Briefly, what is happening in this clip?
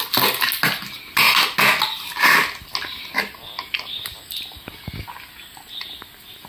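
Scissors snipping through the plastic tape seal on a takeaway drink cup, with crinkling and rustling of the packaging in irregular bursts.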